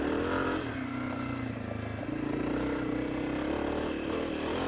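Honda CRF250F's single-cylinder four-stroke engine running under throttle while the bike is ridden. The engine pitch rises in the first second, drops back and picks up again around two seconds in, and climbs once more near the end as the rider works the throttle.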